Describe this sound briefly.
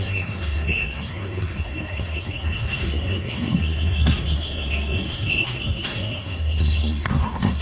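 Tropical forest ambience.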